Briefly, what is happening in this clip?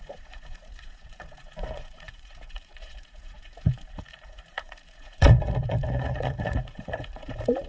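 Underwater water noise around an action camera on a freediving spearfisher: irregular splashing and gurgling as he dives onto the reef.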